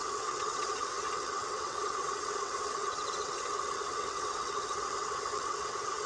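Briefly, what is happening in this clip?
Steady outdoor background noise with a constant low hum, possibly distant traffic; there is no owl call.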